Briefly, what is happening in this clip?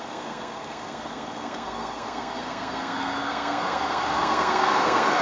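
Stadler GTW diesel light rail car pulling out of a station. The diesel engines run steadily.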